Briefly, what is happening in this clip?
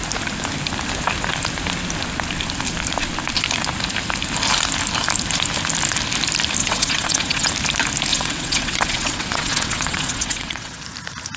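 Breakfast frying in a pan.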